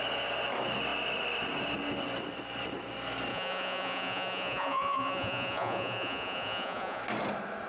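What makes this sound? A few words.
track loader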